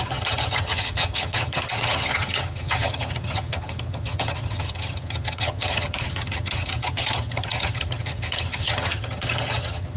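Scissors cutting a heart shape out of paper, a quick, irregular run of snips and paper rustles.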